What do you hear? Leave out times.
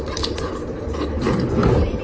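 Small clicking mouth and plastic sounds of eating a freeze pop from its plastic sleeve, over a steady low hum.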